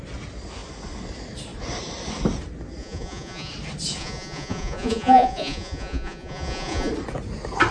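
A young girl speaking a single word, against faint movement noise, with one soft knock about two seconds in.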